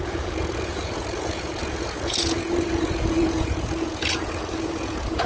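Bicycle riding along a paved path: a steady low rumble of tyres and wind with a steady hum, and a few sharp rattles, the loudest about two seconds in.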